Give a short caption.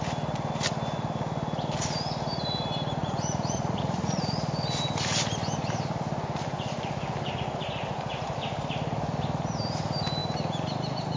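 Birds chirping in short repeated phrases, in several separate bouts, over a steady background hiss, with a few sharp clicks.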